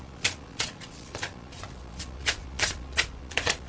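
A deck of tarot cards being shuffled by hand, the cards giving a string of sharp snaps, roughly two or three a second and unevenly spaced.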